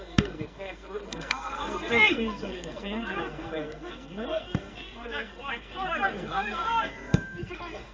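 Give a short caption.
Players and spectators shouting across a football pitch, with a few sharp thuds of the ball being kicked.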